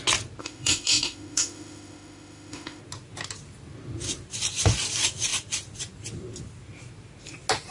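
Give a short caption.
Plastic spatula scraping pressed eyeshadow out of a compact's pan in short, irregular scratchy strokes as the powder crumbles.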